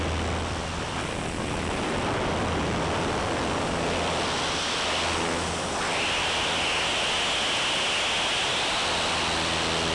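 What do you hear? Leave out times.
Wind rushing over the microphone of a small camera mounted on the tail of a Van's RV-8 in flight, with the airplane's piston engine and propeller droning underneath. The rush changes in tone several times as the airplane manoeuvres.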